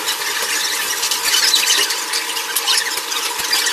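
Eating sounds: irregular small clicks and crackles from metal chopsticks against dishes and from chewing, with a faint steady high whine underneath.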